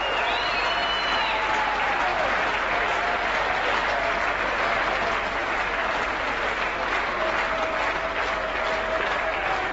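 Arena crowd applauding steadily, with high, wavering whistles over the clapping in the first two seconds.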